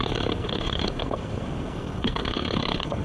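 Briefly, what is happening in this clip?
Rounded metal-tipped tool rubbed quickly back and forth over a small sterling silver flower on a metal disc, a rapid scratchy rasping. It comes in three spells.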